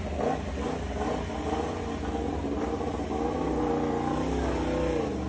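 Yamaha YZR-M1 MotoGP bike's inline-four engine running in the pit lane, blipped so its pitch rises and falls unevenly as the bike pulls away.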